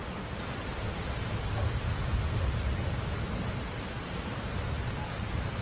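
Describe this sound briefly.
Heavy rain pouring steadily, with thunder rumbling.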